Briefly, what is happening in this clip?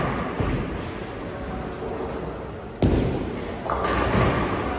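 Tenpin bowling alley.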